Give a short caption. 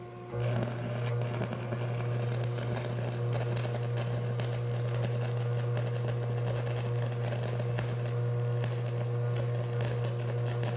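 Vulcan Commander 225 transformer arc welder humming steadily.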